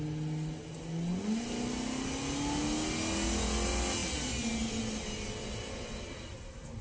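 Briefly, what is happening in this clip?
A car's V8 engine, heard from inside the car: a low rumble while cruising.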